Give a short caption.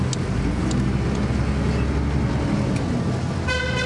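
Bus engine and road noise heard from inside the cabin, a steady low hum with rattles and clicks.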